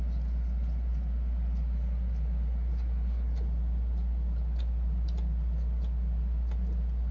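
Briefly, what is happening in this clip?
A steady low hum at an even level.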